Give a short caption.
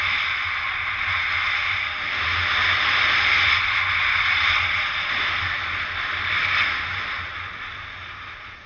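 Snowboard sliding and carving through powder snow: a steady rushing hiss that swells and eases with the turns, with wind rumbling on the microphone.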